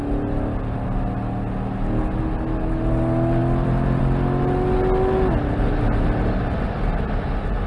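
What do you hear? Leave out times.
Chevrolet Corvette C7 Grand Sport's 6.2-litre V8 driven hard on a racetrack, its note rising and falling with the throttle and gears.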